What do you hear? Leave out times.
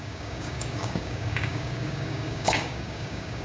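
Glass cupping cups clinking and tapping against each other as they are handled: a scattering of sharp clicks with short ringing.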